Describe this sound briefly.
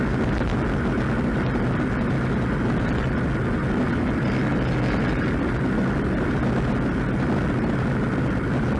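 Steady loud wind rush on the microphone and road rumble from a moving road bicycle.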